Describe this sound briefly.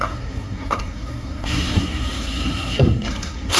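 Workshop sounds over a steady low hum.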